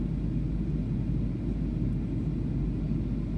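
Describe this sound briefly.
Cabin noise of a Boeing 737-800 in flight: the steady, low roar of its jet engines and the airflow over the fuselage, unchanging throughout.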